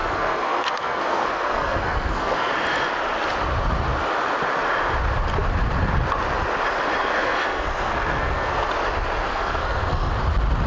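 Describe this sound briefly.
Shallow river water rushing over rocky shoals and small rapids, a steady hiss.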